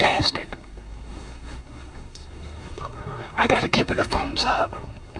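A man whispering in two short bursts, one at the start and one about three and a half seconds in, with a quiet stretch between.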